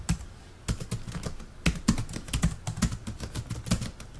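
Computer keyboard typing: irregular key clicks, about two or three a second.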